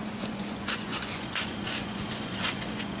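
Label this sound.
rustling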